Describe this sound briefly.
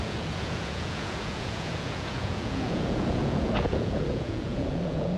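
Jet ski engine running under a wash of wind, spray and breaking surf.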